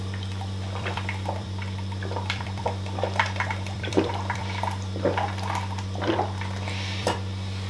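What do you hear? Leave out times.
A person chugging a protein shake from a plastic shaker bottle.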